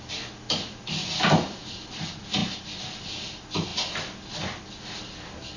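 Wooden spoon stirring a dry mixture of shredded cheese, breadcrumbs and onion in a bowl: irregular scraping with several sharp knocks of the spoon against the bowl.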